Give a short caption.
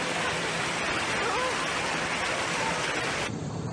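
Loud even rush of floodwater flowing down a street.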